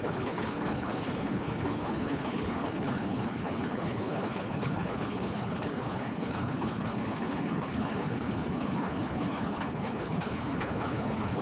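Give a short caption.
Passenger train running through a railway tunnel.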